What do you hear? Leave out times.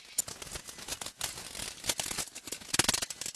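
Metalworking on a steel rail.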